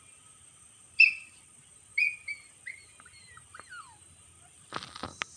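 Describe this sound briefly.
A run of high-pitched animal cries.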